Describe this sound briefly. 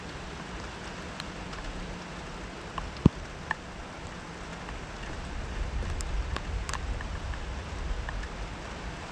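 Steady rain falling.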